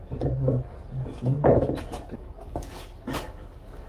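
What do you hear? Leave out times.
Heavy ash wood slabs being laid down and shifted on wooden battens on a workbench: a few dull wooden knocks.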